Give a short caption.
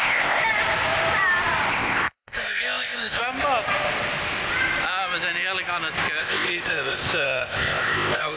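Steady rushing and splashing of water in a swimming-pool hall.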